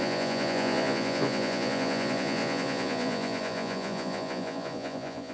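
Small model vertical steam engine running fast and turning a dynamo through a leather drive belt: a quick, even mechanical beat. It dies away over the last two seconds as the engine slows down.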